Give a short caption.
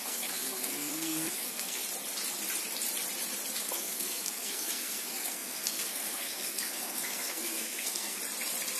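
Steady hiss of water.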